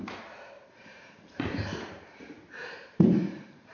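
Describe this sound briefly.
A person doing burpees on a hardwood floor.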